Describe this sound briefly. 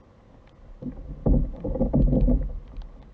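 Handling noise on a fishing kayak as a small fish is brought aboard.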